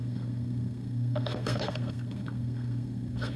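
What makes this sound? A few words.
handling noise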